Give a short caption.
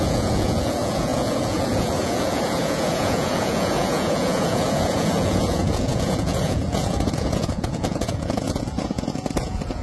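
Massed festival fireworks barrage: firecrackers and shells going off so fast they merge into one unbroken rumble.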